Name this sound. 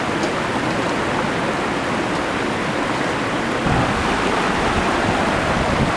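stream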